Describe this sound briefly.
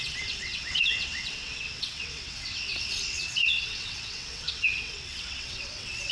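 Wild birds singing.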